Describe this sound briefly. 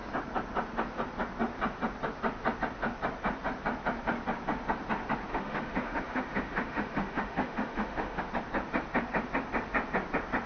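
LMS Princess Coronation class Pacific steam locomotive 46233 Duchess of Sutherland working under steam.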